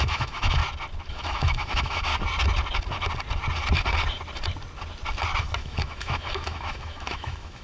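Mountain bike rattling over a rough dirt trail, with irregular sharp clicks and knocks over a steady low rumble, and the rider breathing hard.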